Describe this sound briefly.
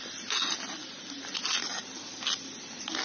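Marinated meat frying in hot oil in a small clay pot, a steady sizzle with crackles.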